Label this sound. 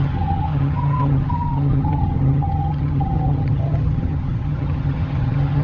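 variometer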